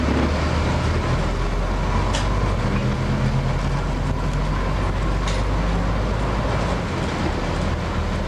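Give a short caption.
Bus engine, gearbox and road noise heard from inside the moving bus.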